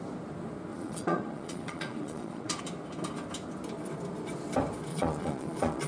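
Sharp metallic clinks and knocks of a steel aftermarket automatic-transmission pan being handled and seated against the transmission by hand: one about a second in, a fainter one a little later, then four in quick succession near the end.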